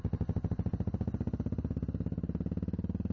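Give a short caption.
Honda FMX 650's single-cylinder engine through open Giannelli exhausts with the dB-killer baffles removed.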